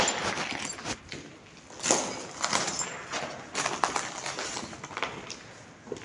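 Footsteps on a concrete floor strewn with grit and debris, uneven steps roughly once a second with scuffs and small crunches.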